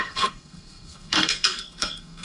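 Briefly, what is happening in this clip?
Steel screwdriver shafts clicking, clinking and scraping against a small engine's valve spring and valve chamber as two screwdrivers are used to pry the spring up and seat the valve, in place of a valve spring compressor. The clinks come at irregular moments, a few louder ones ringing briefly.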